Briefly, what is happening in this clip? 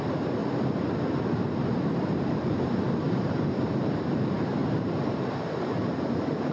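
Class IV+ big-water river rapid: a steady, loud rush of whitewater pouring and churning over rocks.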